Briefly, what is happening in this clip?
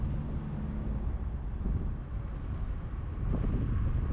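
Wind rushing over the microphone with steady road rumble and passing motor traffic.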